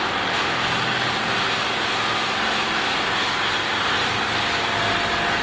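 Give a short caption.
Steady, unbroken whirring machine noise, even in level.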